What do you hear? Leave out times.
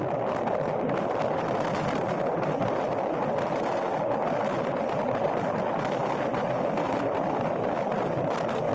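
Passenger cars of a train rolling along the rails at speed, heard from an open window: a steady rush of wheel, rail and wind noise.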